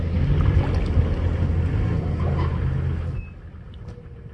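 Distant pickup truck engine running hard as the truck is rocked back and forth to get out of deep mud, easing off sharply about three and a half seconds in.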